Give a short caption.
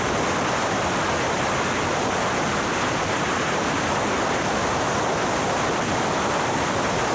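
Steady rushing wind noise over the microphone of the R300 track car at speed, drowning most of the car's sound.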